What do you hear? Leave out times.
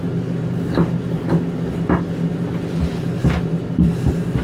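Wooden rolling pin rolling out yeast dough on a silicone baking mat, with scattered short knocks and taps as the pin and dough are handled.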